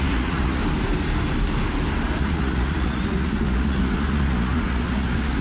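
Electric tram running slowly alongside the platform: a steady low rumble, with street traffic behind it.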